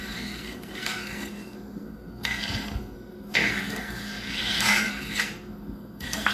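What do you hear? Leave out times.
Metal spoon stirring crystal sugar and water in a stainless steel saucepan, scraping and clinking against the pan in irregular strokes. The sugar has not yet dissolved.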